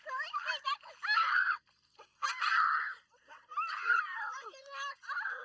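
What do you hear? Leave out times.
Young children squealing and shrieking, high-pitched voices coming in repeated bursts.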